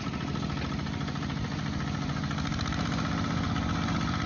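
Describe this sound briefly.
Kubota single-cylinder diesel engines of two-wheel walking tractors chugging at a fast even beat, working under load as they haul trailers of rice sacks through deep mud.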